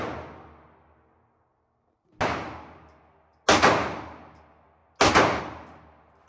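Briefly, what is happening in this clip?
Handgun and rifle gunshots at an indoor shooting range, about three dozen in all, each with a long echoing decay.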